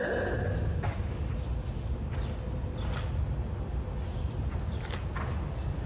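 Horse trotting on sand arena footing: faint, muffled hoofbeats over a low background hum.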